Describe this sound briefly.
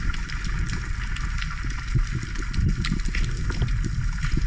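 Water sloshing and gurgling, with scattered sharp clicks and a few knocks, heard underwater or in the water during a freedive.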